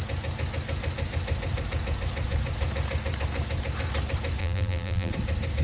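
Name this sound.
engine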